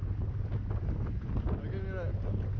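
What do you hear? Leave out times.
Jet boat's 6.2-litre V8 engine running steadily under way, a constant low drone, with wind buffeting the microphone and water rushing past the hull.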